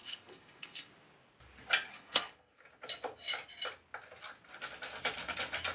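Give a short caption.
Light clinks, taps and scrapes of metal parts and swarf being handled on a milling-machine table.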